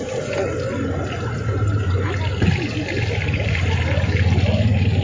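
Gas burner running under a kadai of frying oil at a street food stall: a steady hiss over a low hum, the hiss growing louder about halfway through.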